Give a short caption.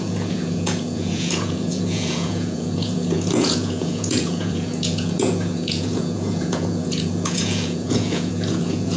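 A man eating french fries with a fork from a bowl: chewing, with the fork clicking against the bowl now and then.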